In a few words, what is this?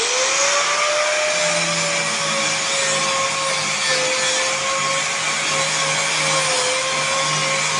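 angle grinder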